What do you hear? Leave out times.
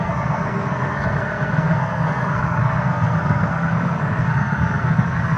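Diesel locomotive engine running steadily, a constant low drone with a higher rumble on top.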